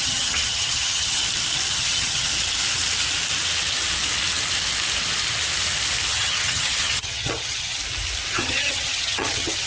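Marinated chicken pieces sizzling in hot oil on a ridged grill pan, a steady hiss. About seven seconds in it cuts to a slightly quieter sizzle from chicken cooking in a stovetop gas-oven tandoor.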